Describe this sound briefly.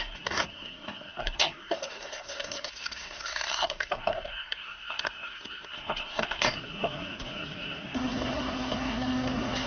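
Fish cake skewers being handled in a stainless steel pot of broth on a portable gas stove: scattered clinks and knocks of wooden skewers and utensils against the metal.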